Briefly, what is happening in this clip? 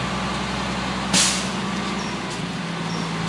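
Garbage truck engine running steadily as the truck moves off down the street.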